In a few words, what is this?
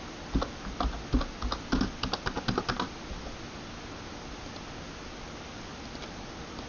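keyboard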